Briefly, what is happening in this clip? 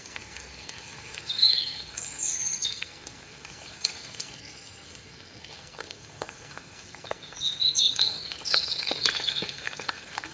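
Lamb ribs and meat frying in their own juices in a deep nonstick pan, sizzling steadily. Several times, louder scraping and clattering comes as the meat is turned with tongs.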